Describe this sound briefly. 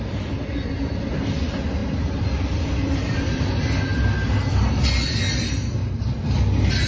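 Freight cars of a long Norfolk Southern manifest train rolling past, with a continuous low rumble of steel wheels on rail.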